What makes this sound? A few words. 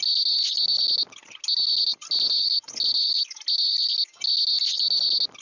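tone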